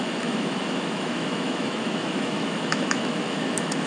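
Steady background hiss with a few faint computer-keyboard key clicks, a pair about three seconds in and another pair near the end, as a spreadsheet formula is edited.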